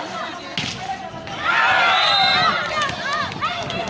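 A volleyball is struck once with a sharp slap about a second in. A crowd of spectators then breaks into loud shouting and cheering, loudest around the middle and fading toward the end, as the rally's point is won.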